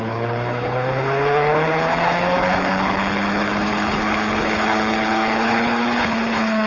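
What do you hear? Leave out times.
Sport motorcycle engine and exhaust, heard from a camera mounted on the bike, its pitch rising and falling with the throttle through a series of bends.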